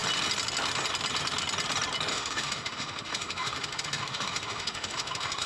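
Anchor chain running out over the yacht's windlass and through the hawse pipe in a loud, fast, continuous rattle. The chain is paying out with the brake left off, so the yacht stays free to manoeuvre on its propellers.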